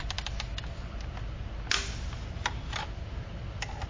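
Milwaukee cordless ratchet with a Torx bit working an exhaust manifold bolt: a quick run of sharp clicks near the start, a single loud sharp crack about two seconds in, then a few scattered clicks.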